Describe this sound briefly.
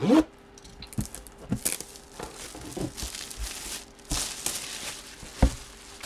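Plastic shrink-wrap being torn and crinkled off a sealed sports-card box, in irregular bursts.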